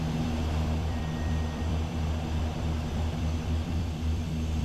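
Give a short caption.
The Dash 8-100's twin turboprop engines and four-blade propellers heard from the cockpit on final approach: a steady low propeller drone with a slow, regular throb.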